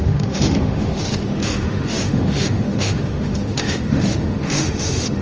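Newspaper being torn by hand along a crease into a long strip: an irregular series of short rips, a few each second.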